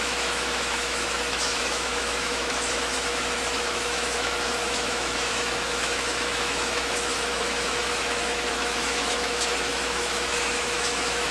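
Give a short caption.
Steady rushing hiss with a constant mid-pitched hum.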